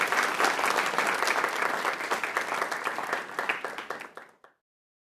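Applause from an audience, many hands clapping densely together; it starts abruptly, thins out over the last second and stops just before four and a half seconds in.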